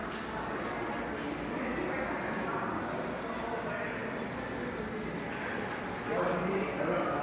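Indistinct voices of people talking in the background, with one voice briefly louder about six seconds in.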